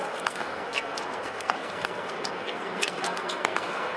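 Pickleball rally: a string of sharp, irregular pops as paddles strike the plastic ball, over a steady background hiss.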